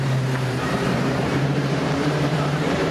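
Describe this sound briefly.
Vehicle running in the street.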